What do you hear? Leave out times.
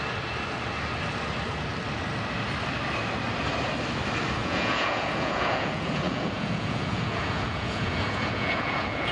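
Twin CFM56-5B turbofan engines of an Airbus A319-111 at takeoff thrust: a loud, steady jet engine noise with a faint thin high whine over it, as the airliner takes off and climbs away.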